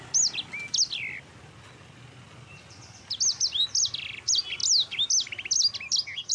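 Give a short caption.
A caged sanger (streaky seedeater) singing: long, fast runs of high, varied chirps and sweeping notes, in several phrases broken by short pauses.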